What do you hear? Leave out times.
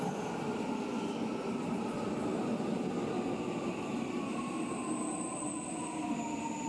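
JR West 323 series electric train pulling into the platform and slowing.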